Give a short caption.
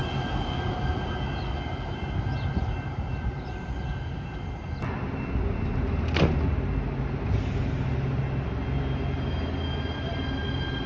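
Los Angeles Metro light rail train running alongside a station platform.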